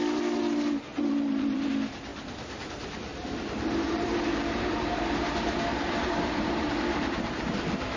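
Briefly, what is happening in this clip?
The steam whistle of Norfolk and Western Class J 611 sounding a chord in long blasts as the locomotive passes.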